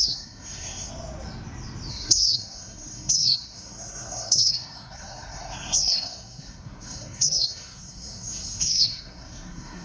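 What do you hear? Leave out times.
White-eye calling.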